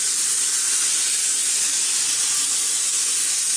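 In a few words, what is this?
steam cleaner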